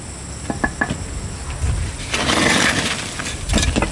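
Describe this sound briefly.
Irregular clinks, taps and scrapes of hard objects, some with a short metallic ring.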